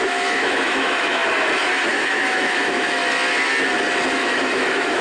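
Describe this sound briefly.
Car cabin noise while driving: a steady drone of engine and tyres on the road, with a faint whine that drifts slightly in pitch.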